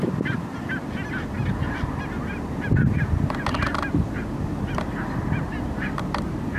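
A large flock of barnacle geese calling, many short honks overlapping without pause. Louder low rumbles come at the start and about two and a half seconds in.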